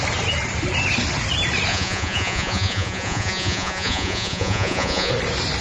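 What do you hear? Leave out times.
Forest stream flowing steadily, with birds chirping over it.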